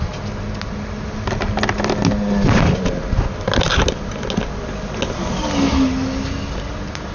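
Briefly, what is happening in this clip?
Plastic acrylic paint markers being handled and uncapped: a string of sharp plastic clicks and clacks.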